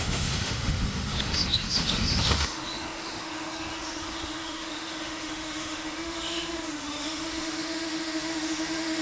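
Stream water rushing with small birds chirping for about three seconds. It then cuts to a steady motor hum, with birds still chirping; the hum's pitch dips briefly twice, the second time near the end, then rises again.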